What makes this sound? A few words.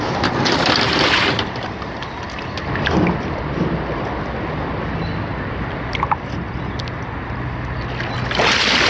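outboard motor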